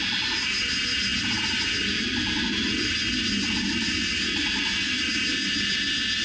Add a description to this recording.
Cicada sounds, Bird sounds, Zoom H2n MS+XY